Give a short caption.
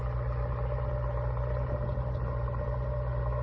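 Steady engine running sound, an even idling drone, while the toy excavator digs.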